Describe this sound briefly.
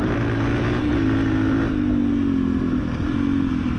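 Yamaha dirt bike's engine running while being ridden.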